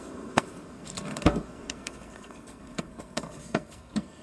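Scattered clicks and knocks from handling around a van's open rear and side doors, about seven in all at uneven spacing, the loudest a dull thump about one and a half seconds in.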